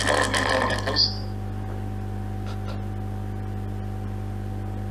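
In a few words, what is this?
electrical hum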